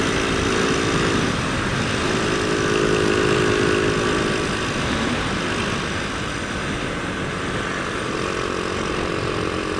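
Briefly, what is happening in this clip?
Honda Astrea Grand's small single-cylinder four-stroke engine running hard at a steady high-rev note, about 70 km/h, over rushing wind noise.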